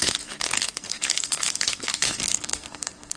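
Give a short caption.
Foil wrapper of a Pokémon trading-card booster pack crinkling in a series of irregular bursts as it is torn open by hand and the cards are pulled out.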